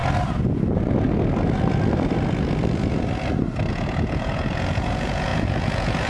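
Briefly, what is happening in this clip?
CLAAS Talos 240 tractor's diesel engine running under load as its front blade pushes soil.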